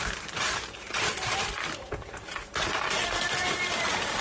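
Clear plastic bag crinkling as it is handled and shaken over a plastic tub, quieter for a second or two in the middle.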